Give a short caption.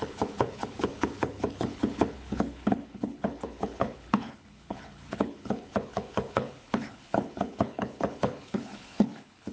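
A cleaver chopping garlic cloves on a wooden board.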